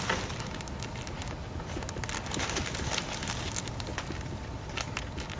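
Small plastic baggie crinkling and rustling in the hands as it is opened to take out char cloth, with many small crackly clicks.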